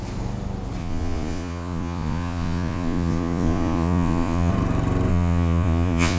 lawn-mower, ASV training areal, cologne
recorded june 4, 2008 - project: "hasenbrot - a private sound diary"
near stadium